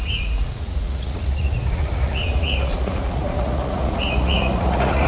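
Birds chirping in short paired calls several times, over a low rumble of a golf cart coming along the path that grows steadily louder toward the end.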